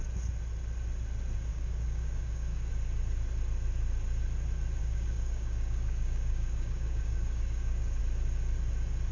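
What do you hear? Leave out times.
Car engine idling while it warms up, heard from inside the cabin as a steady low rumble, just after a leaking intake hose was replaced so it no longer draws in air. The owner feels the idle speed is twitching.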